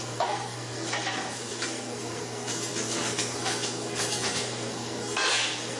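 Scattered clinks and knocks of cups, spoons and pitchers being handled at a coffee stand counter, over a steady low hum.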